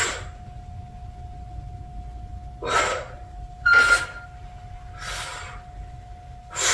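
A woman's hard, audible breathing during a kettlebell curl, press and tricep extension: five breaths a second or two apart, the last one longer and louder, over a faint steady hum.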